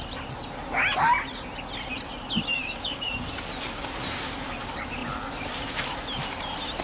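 Savanna wildlife ambience: a steady, high-pitched insect drone with many short bird chirps and whistles over it, and one louder rising call about a second in.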